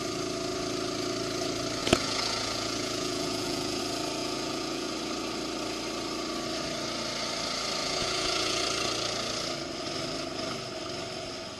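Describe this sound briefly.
A steady mechanical hum, like a small engine or motor running.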